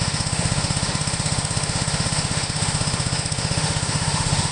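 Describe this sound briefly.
Postal Gravely walk-behind tractor's engine running steadily on its new exhaust, with an even, fast pulsing beat.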